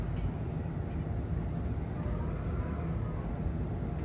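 Steady low rumble of background noise, with faint voices in the background.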